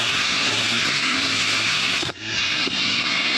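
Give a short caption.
Petrol brush cutter running, its engine note rising and falling over and over as it is swung side to side through tall grass.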